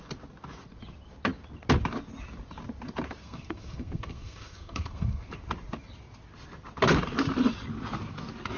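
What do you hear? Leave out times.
Hands handling cables and plastic car interior trim: scattered sharp clicks and knocks with rustling between them.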